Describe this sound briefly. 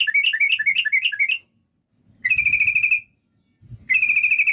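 Yellow-vented bulbul (trucukan) singing loudly.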